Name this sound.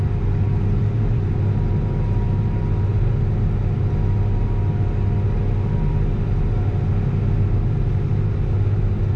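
tractor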